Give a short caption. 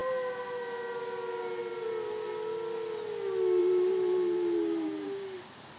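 Two or more canines howling together.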